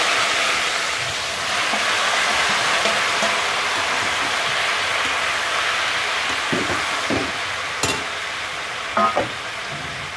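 Sliced vegetables sizzling steadily in hot oil in a metal wok as they are stir-fried and tossed with a spatula. The sizzle eases a little, and the utensil clicks and knocks against the pan about seven and a half seconds in and again near the end.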